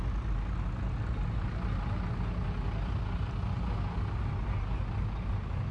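Steady low rumble of classic car engines idling and moving slowly past.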